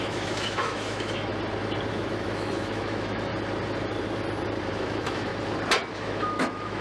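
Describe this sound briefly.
Heavy diesel machinery runs steadily.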